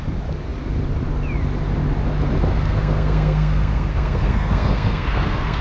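Wind rumbling on the microphone, with a steady low hum through the middle and a few faint short high chirps.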